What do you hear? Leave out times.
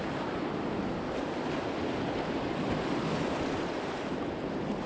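River rapids rushing steadily, with some wind on the microphone.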